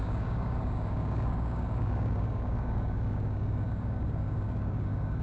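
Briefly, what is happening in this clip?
A passenger ferry's engines running steadily under way: a loud, constant low drone with a steady hum, over the wash of water and wind.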